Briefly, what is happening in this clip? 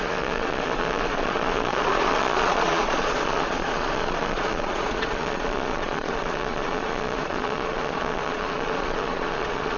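Cabin noise of a heavy vehicle cruising at highway speed: a steady engine drone mixed with road and wind noise.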